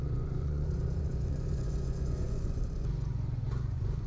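Yamaha NMAX scooter's single-cylinder engine running steadily under way, with road and wind noise. About three seconds in it eases into a slower, pulsing beat as the scooter slows down.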